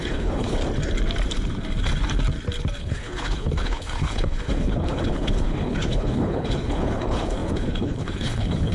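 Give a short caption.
Fuji Addy 1.5 mountain bike running fast down a dirt forest trail: steady tyre noise on dirt and stones, with the bike rattling and knocking over bumps throughout.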